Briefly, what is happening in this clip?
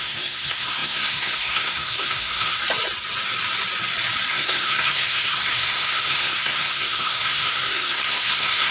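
Chicken pieces and sliced onion sizzling steadily in a frying pan, with short clicks and scrapes of a wooden spatula against the pan as they are stirred.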